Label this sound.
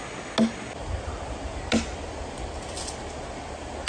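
chisel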